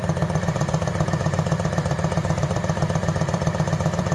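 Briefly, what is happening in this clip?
2009 Kawasaki Vulcan 900 Custom's V-twin idling steadily, heard from about 25 feet away, through its stage 1 modified stock exhaust: the cover removed.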